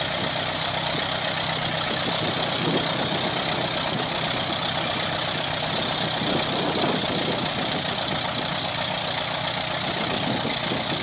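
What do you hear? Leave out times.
Van's RV-8 homebuilt airplane's piston engine on its first start: a brief uneven stretch of cranking.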